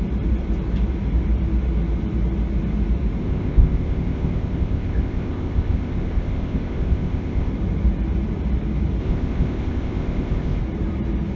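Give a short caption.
Steady low rumble inside the cabin of a Boeing 737-700 taxiing after landing, its CFM56 engines at idle.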